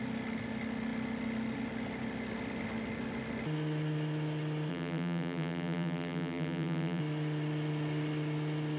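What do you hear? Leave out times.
Outboard motor of a small aluminium boat running steadily at cruising speed.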